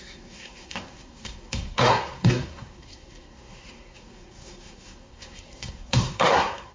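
Chinese cleaver chopping roasted chicken on a wooden cutting board: a cluster of heavy chops about one and a half seconds in, and another near the end.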